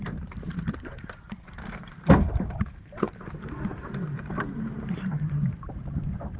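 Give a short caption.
Knocks and rattles of plastic-mesh bubo fish traps being handled and emptied on a wooden outrigger boat.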